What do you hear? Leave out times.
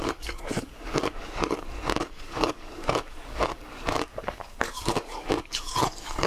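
A person crunching and chewing a mouthful of icy slush close to the microphone.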